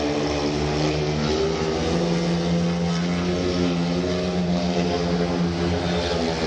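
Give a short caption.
A speedway motorcycle's single-cylinder methanol engine running loud as the bike laps the track, its pitch rising and falling with the throttle.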